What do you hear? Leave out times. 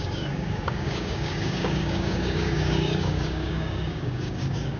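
Hand tools scraping and tapping on a rusty antique padlock.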